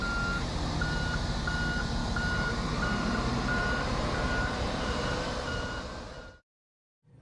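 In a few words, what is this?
reversing alarm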